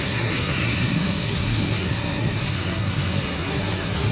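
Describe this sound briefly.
A vehicle engine running steadily, a low hum.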